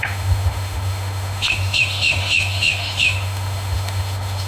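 A bird calling: one short high chirp near the start, then a run of about six quick, evenly spaced high chirps, roughly three a second, lasting under two seconds. A low steady hum sits underneath.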